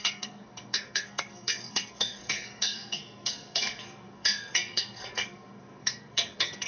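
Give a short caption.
Metal pot lid played as improvised percussion with a wire whisk.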